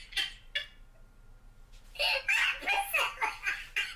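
A man laughing: a few short bursts at the start, then a longer run of rapid laugh pulses from about halfway through.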